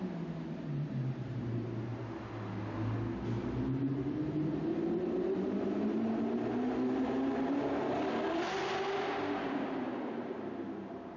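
Audi R8 V8 engine through its Armytrix valved exhaust, driving slowly. The engine note drops in the first second or two, stays low, then climbs steadily to a brief louder surge about eight or nine seconds in before easing off. The exhaust echoes inside an underground car park.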